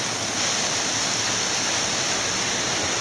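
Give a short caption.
The flooded Thoré river rushing loudly and steadily, floodwater churning white as it pours down a channel and spills over the road.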